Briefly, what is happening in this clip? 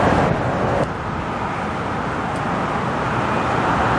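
Road traffic going by outdoors, a steady rush of passing vehicles.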